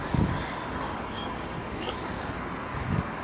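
Steady city street traffic noise from passing cars, with two short low bumps and a brief hiss partway through.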